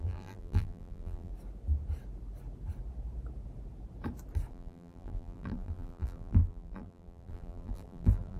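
Irregular clicks and taps from working a computer, a sharp click every second or so over low handling noise.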